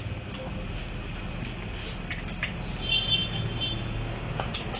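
Scattered light clicks and taps of hands and tools working on the parts of a new mountain bike, over a steady low hum. There is a brief high chirping about three seconds in.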